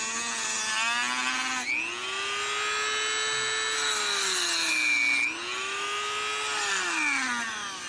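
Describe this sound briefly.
Dremel rotary tool with a cut-off wheel cutting a hole in a hard plastic switch panel. Its motor whine drops in pitch each time the wheel bites into the plastic and climbs back as it eases off, again and again.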